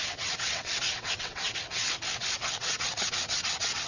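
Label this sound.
sanding block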